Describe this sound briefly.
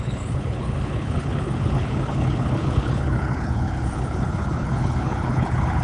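Semi truck pulling a stainless-steel tanker trailer passes close by.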